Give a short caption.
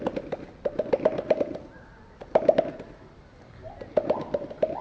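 Western gorilla beating its chest with its hands.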